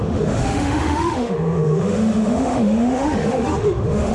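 FPV freestyle quadcopter's brushless motors and propellers whining in flight, the pitch swooping up and down rapidly as the throttle is punched and chopped.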